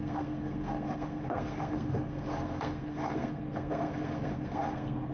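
Pastry brush rubbing butter over a metal baking tin, a soft scraping with two sharp clicks against the tin, about a second and a half and two and a half seconds in.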